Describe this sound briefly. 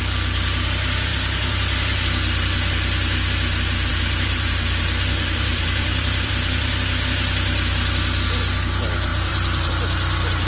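Porsche 911's air-cooled flat-six engine idling just after a cold start.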